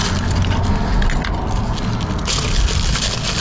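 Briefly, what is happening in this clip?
Hands rummaging through a plastic tool case and crinkling small plastic bags of crimp terminals and heat-shrink tubing.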